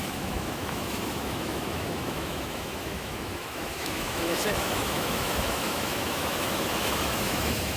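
Steady wind rumbling on the microphone over the wash of sea waves against a breakwater.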